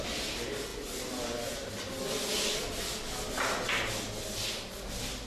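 Handheld whiteboard eraser rubbed back and forth across a whiteboard, wiping off marker writing: a continuous scrubbing that swells and fades with each stroke, with a sharper stroke about three and a half seconds in.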